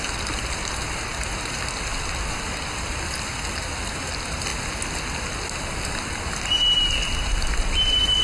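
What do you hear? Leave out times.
Northern goshawk calling from out of sight.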